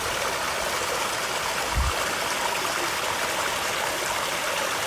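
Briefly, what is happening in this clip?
Small woodland waterfall and stream running over rocks into a pool.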